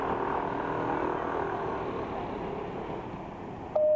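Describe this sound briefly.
Vehicle engines running amid traffic.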